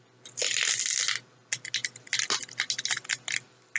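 Biting into a whole unpeeled banana, skin and all: a dense crackling crunch as the teeth go through the peel, then a run of short wet crackles and clicks as it is chewed.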